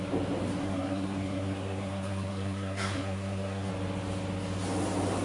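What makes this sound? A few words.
machine hum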